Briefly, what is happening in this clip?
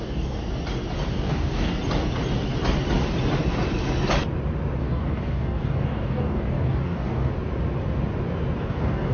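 Three short clips cut together.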